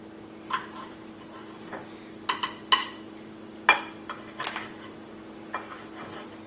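Kitchen knife chopping red bell pepper on a metal plate: a scattered, irregular series of sharp taps and clinks of the blade against the metal, over a faint steady hum.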